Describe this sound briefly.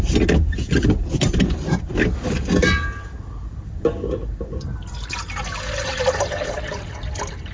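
Water poured from an insulated steel bottle into a Jetboil cup, its pitch rising as the cup fills.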